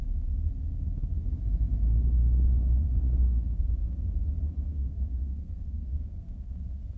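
Onboard sound of a Losi 22 RC buggy driving fast on asphalt, heard from a camera strapped to its chassis: a heavy, steady low rumble of wind and road vibration, loudest about one and a half to two and a half seconds in. A faint high whine stops about one and a half seconds in.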